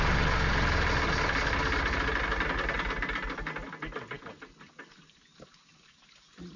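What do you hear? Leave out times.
Massey Ferguson tractor's engine running loudly with smoke from its exhaust stack.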